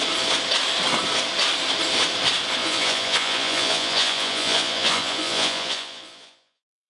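Can line noise: empty tinplate aerosol can bodies clinking and rattling against each other on a belt conveyor, over a steady machine hum. It fades out about six seconds in.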